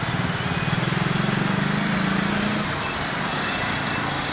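A motor vehicle's engine runs close by, a fast low pulsing that swells and then fades away about three seconds in, over a steady hiss of street noise.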